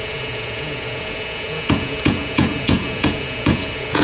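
Hammer striking metal, about seven sharp blows roughly three a second starting about two seconds in, over a steady hum. The blows are driving against a seized PCC streetcar brush holder to free its spring and pin.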